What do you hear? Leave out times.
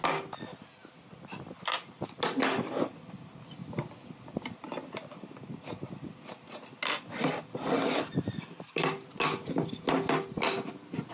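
Wooden pieces and tools being handled, giving sharp, irregular knocks and clatters, sometimes several in quick succession.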